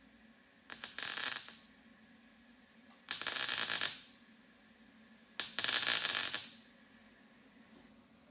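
Welder striking three short tack welds on sheet-metal roof structure, each lasting under a second and spaced about two seconds apart.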